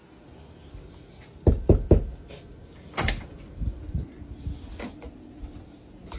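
A door being opened by its doorknob: three low thuds close together about one and a half seconds in, then a sharp click of the latch and a few lighter knocks as the door moves.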